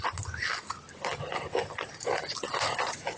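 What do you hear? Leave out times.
Slate pencils being bitten off and chewed: a steady run of sharp, dry crunches and small snapping clicks, one after another.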